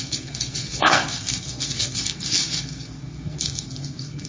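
A plastic shaker jar of grated Parmesan being shaken and tapped over a plate, giving a run of short rattling clicks, with one much louder knock about a second in.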